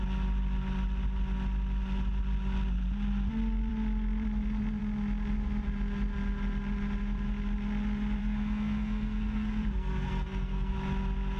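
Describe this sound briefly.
Shifter kart's 125cc two-stroke engine running hard at high revs, heard close up from the kart itself.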